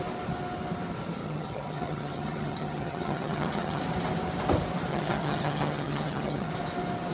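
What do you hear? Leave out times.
Komptech Crambo slow-speed, high-torque wood grinder running steadily under load as it breaks up a big chunk of pine, a continuous mechanical drone with a steady whine. A few sharp cracks and knocks of wood breaking stand out.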